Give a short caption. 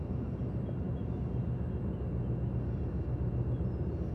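Steady low drone of the cruise ship Azamara Pursuit's engines as it sails past.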